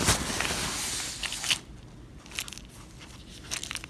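A hand rummaging inside the zip pocket of a water-repellent fabric bag: fabric rustling for a couple of seconds, then a few faint clicks and taps as something is picked out.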